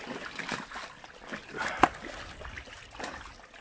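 Carp flapping in shallow water on a net, giving irregular wet splashes and slaps, the sharpest about two seconds in, over a faint trickle of water.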